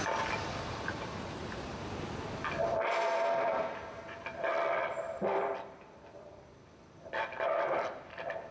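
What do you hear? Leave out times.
Free improvisation on violin, cello and guitars.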